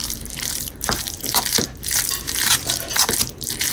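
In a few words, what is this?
spoon stirring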